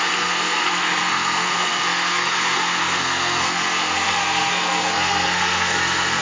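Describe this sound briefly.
Electric jigsaw switched on and cutting through a wooden board, its blade running at a steady, even speed throughout the cut.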